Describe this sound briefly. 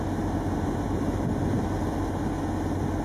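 A heavy engine running steadily at a constant speed.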